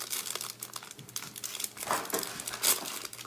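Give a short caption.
Plastic wrapping on a trading-card hanger box and pack being torn open and crinkled by hand.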